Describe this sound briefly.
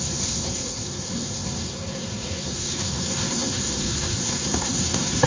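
Vegetables sizzling in a hot nonstick wok as a wooden spatula stirs and tosses them.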